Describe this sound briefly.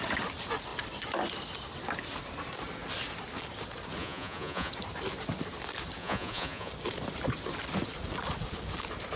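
A pony cropping grass: a long run of short, faint tearing clicks as it bites and pulls at the turf.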